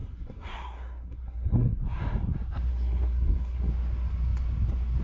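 Wind buffeting the microphone: a loud, steady low rumble that grows stronger about halfway through and cuts off suddenly at the end.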